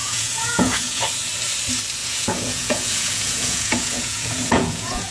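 Grated onion, carrot and red pepper sizzling in oil in a non-stick frying pan, stirred with a wooden spoon that scrapes and knocks against the pan several times, the sharpest knock about four and a half seconds in.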